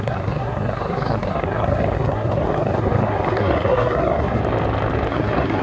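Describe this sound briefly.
CH-53 heavy-lift military helicopter flying past.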